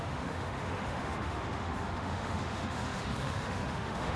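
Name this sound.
road traffic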